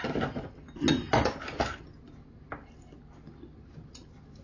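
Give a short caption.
Serving stew at the table with a ladle, bowl and chopsticks.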